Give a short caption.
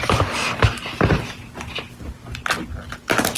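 Rustling and handling of the thin protective sheet being lifted off a new laptop's screen.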